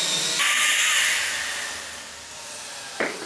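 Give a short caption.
Corded handheld electric power tool whining steadily as it cuts into wood.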